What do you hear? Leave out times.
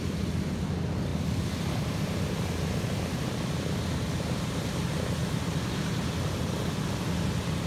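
Radial piston engines of a four-engined B-24 Liberator bomber running as it taxis, a steady, continuous propeller drone.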